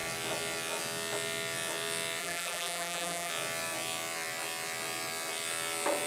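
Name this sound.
dog clippers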